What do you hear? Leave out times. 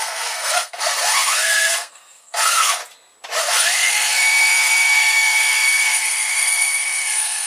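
Corded electric drill boring a roughly 3 mm hole through a thin steel spring held in a bench vise.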